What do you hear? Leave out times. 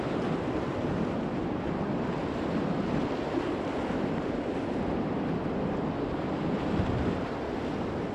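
River rapids rushing steadily, with some wind on the microphone.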